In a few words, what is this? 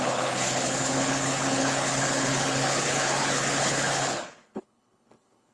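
blender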